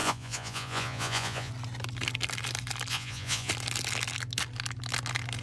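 A foil blind bag crinkling and tearing as it is pulled open by hand, a dense run of irregular crackles.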